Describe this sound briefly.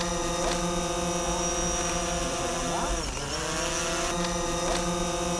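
Quadcopter drone hovering, its propellers giving a steady whine.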